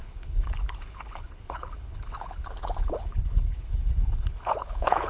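Legs wading through shallow water, with irregular splashes and sloshing; the biggest splash comes about five seconds in. A steady low wind rumble on the microphone runs underneath.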